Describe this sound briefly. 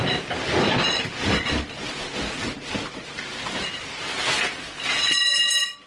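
Unpacking a large cardboard box of rolling-cart parts: cardboard scraping and rustling, plastic wrap crinkling, and parts knocking and clinking against each other.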